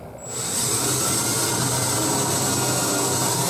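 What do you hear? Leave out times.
Cordless drill boring a pilot hole into wood.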